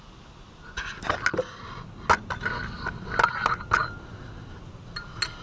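Metal clinking, rattling and scraping of a rear drum brake shoe assembly and its springs being worked loose and lifted off the axle, with short ringing metallic notes. A busy run of clinks in the first half, then a few more near the end.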